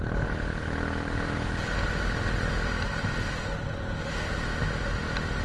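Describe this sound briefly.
Motorcycle engine accelerating.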